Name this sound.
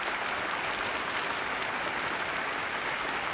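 audience applause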